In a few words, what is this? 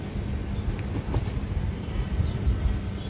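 chicken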